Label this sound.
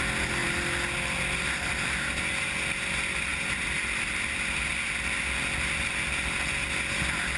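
motorcycle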